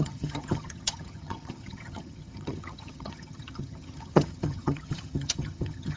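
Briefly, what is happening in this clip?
Irregular knocks and taps in a fishing boat.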